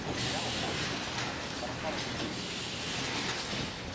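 Steady factory-floor din: machinery running and steel slide rails being handled, with faint voices underneath.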